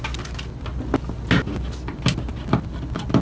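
Scattered light clicks and taps of a screwdriver and a plastic switch cover plate as the plate is lifted off and the wall switch's mounting screws are backed out, about half a dozen sharp ticks in all. A faint low hum runs underneath.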